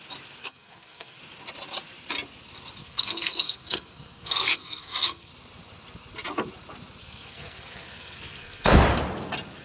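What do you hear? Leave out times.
Irregular sharp knocks and clatter over a steady background noise.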